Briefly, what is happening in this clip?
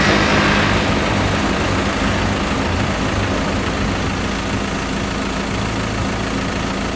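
Car engine idling steadily while waiting at a closed level crossing.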